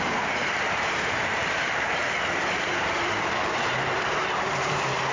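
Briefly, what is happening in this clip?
Amtrak Silver Star passenger train passing at speed on the Northeast Corridor: a loud, steady rush of steel wheels on rail as the stainless-steel coaches go by.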